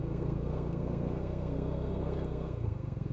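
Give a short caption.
Bajaj Dominar 400's single-cylinder engine running steadily as the motorcycle rides off a wooden plank bridge onto a rough gravel track.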